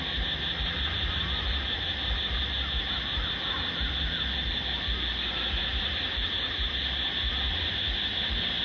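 Steady, high-pitched insect chorus, a continuous shrill drone, with a low rumble underneath.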